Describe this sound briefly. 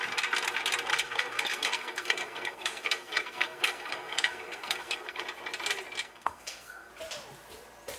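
Bread machine kneading bread dough as butter is worked in.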